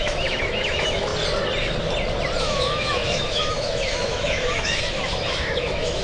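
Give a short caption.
Many small birds chirping and twittering in quick, overlapping calls, over a steady background hum.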